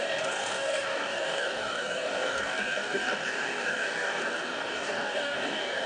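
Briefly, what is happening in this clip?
RC scale hydraulic excavator working its boom and bucket: the hydraulic pump whines steadily, and the whine shifts a little in pitch as the arm digs and lifts.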